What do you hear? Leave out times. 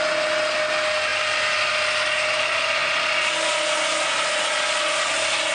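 Peterson ASM swingblade sawmill's circular blade running through a log, a steady whining saw note.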